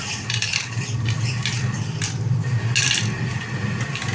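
A few short clicks and clatters of a small model pickup truck and tools being handled on a sheet of paper, the sharpest about three seconds in, over a low steady hum.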